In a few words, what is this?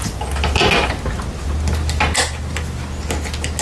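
nuts and bolts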